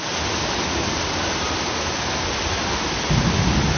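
Heavy rain pouring down on the ground, a steady dense hiss, with a low rumble underneath that grows louder about three seconds in.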